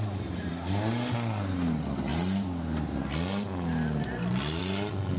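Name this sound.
car engine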